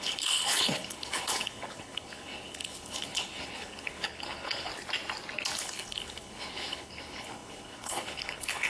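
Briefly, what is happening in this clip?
A man eating braised lamb and noodles close to the microphone.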